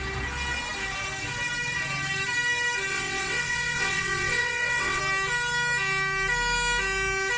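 Fire engine's two-tone siren, alternating steadily between a high and a low pitch about once a second, with a low engine rumble beneath.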